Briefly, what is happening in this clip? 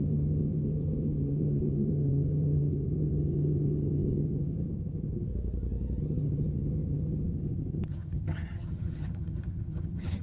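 A side-by-side UTV engine running steadily.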